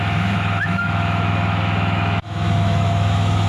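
An engine running steadily at a constant speed, with a low, even hum. The sound drops out for an instant about two-thirds of the way through.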